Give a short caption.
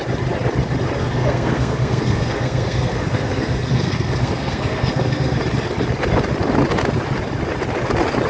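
Passenger train running at speed, heard from an open coach window: a steady rumble of wheels on the track with a constant low hum, and wind buffeting the microphone.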